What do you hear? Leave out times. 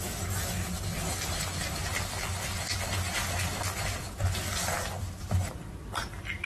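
Silicone spatula quietly scraping and pressing butter and granulated sugar against a glass bowl, a gritty rasp of sugar crystals.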